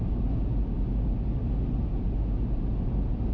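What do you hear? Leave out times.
Steady low rumble of a car cruising at highway speed, heard from inside the cabin: tyre and engine noise with no change throughout.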